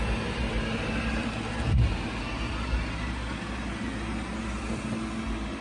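Wyze lidar robot vacuum running across a hardwood floor: a steady whirring hum from its suction fan and brushes. One low thump about two seconds in.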